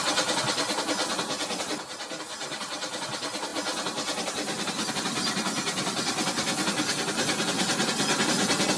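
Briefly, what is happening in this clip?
Battery-powered toy train running on plastic track: a steady whirring and clattering from its small motor and wheels.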